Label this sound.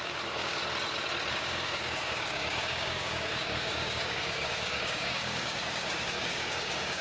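motorcycle engine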